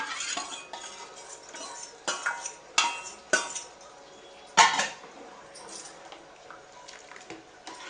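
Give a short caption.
A spoon stirring soup in a metal cooking pot, clinking and scraping against the sides in sharp irregular clinks.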